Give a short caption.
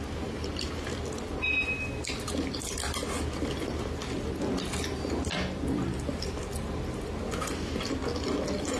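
Close-miked eating of spicy braised fish: wet chewing and lip smacks, with chopsticks clicking against the bowl now and then. These are many short, scattered clicks over a steady low hum.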